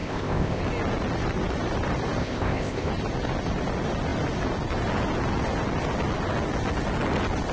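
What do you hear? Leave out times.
Loud, steady wind rushing over the microphone together with the running rumble of a moving train.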